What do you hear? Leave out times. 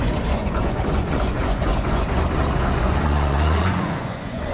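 GMC General tanker truck's diesel engine on a cold start.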